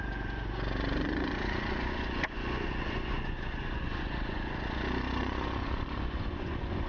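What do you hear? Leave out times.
125cc pit bike's single-cylinder four-stroke engine running under way, its revs rising and falling as the throttle is worked.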